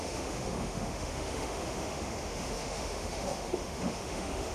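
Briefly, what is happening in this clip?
Small sea waves washing and splashing over rocks at the shoreline, with a few brief louder splashes, and wind on the microphone.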